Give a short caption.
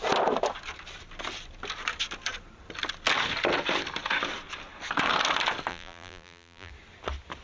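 Green bamboo being cut and split with a large knife: irregular chops and splitting cracks in short bursts.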